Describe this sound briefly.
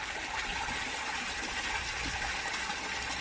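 Steady trickle and splash of water running into a koi pond.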